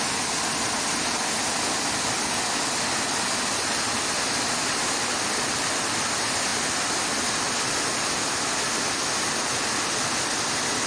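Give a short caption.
Mountain river cascading down a rocky waterfall into a churning pool: a steady, dense rush of falling water.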